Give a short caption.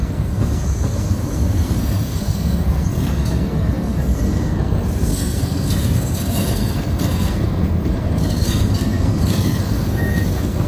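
Freight train of hopper cars rolling past: a steady rumble of wheels on the rails, with high-pitched wheel squeal that comes and goes.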